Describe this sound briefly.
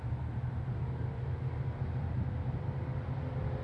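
KiwiRail diesel-electric locomotive working under power.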